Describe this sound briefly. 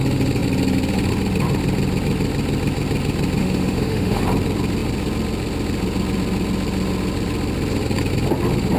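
A 1981 Ford 555 backhoe's engine runs steadily while the boom and bucket dig, its pitch stepping up and down as the hydraulics take load. A few short sharp knocks come through over the engine.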